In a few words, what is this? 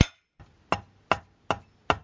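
hatchet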